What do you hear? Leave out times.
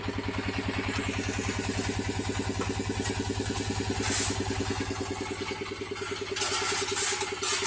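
Concrete-block making machinery running with a steady, engine-like drone from the mortar mixer and the block press's vibrator motor.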